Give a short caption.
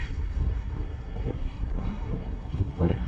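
Wind rumbling on the microphone.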